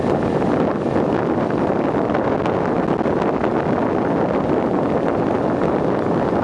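Wind blowing across the microphone, a steady loud noise with no let-up.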